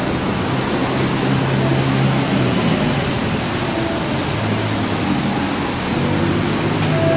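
City street traffic: vehicle engines running with a steady wash of road noise.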